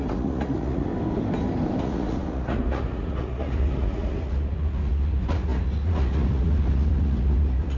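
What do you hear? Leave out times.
Passenger train running on the rails.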